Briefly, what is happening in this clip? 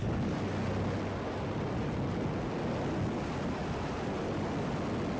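Loud wind noise rushing over the microphone of a skydiver in freefall.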